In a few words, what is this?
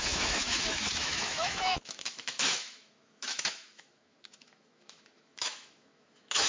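pops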